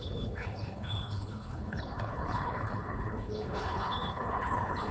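Birds chirping in short, repeated high calls over faint murmuring voices and a steady low hum.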